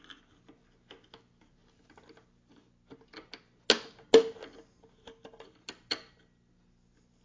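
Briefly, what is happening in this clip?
Hand tools working the oil-tank mounting bolts off a motorcycle frame: scattered metal clicks and clinks, with two sharp metal knocks.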